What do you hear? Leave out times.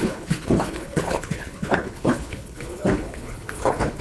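Fired clay bricks clacking against one another in many sharp, irregular knocks as they are handled and carried, with people's voices calling out at times.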